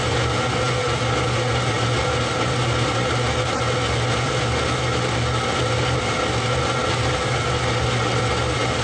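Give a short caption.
Super 8 film projector running, a steady mechanical whir and hum that does not change.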